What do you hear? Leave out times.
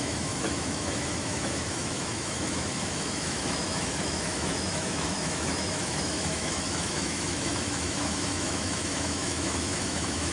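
A 1988 Komori Lithrone L540 sheetfed offset printing press running: a loud, steady mechanical running noise that holds the same level throughout.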